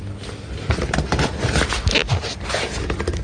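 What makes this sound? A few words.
handling noise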